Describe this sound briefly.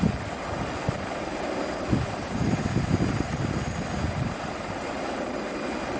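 Helicopter rotor and engine noise heard from on board, a steady loud rush with a low rumble that keeps rising and falling, and a faint steady high-pitched whine.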